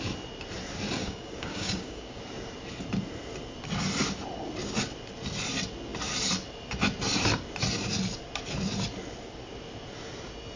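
Razor blade scraping glue residue off a metal 3D-printer bed plate in a run of uneven, short scraping strokes, which stop about nine seconds in.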